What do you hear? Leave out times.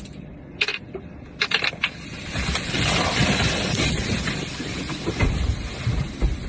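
A few sharp clicks and knocks of handling.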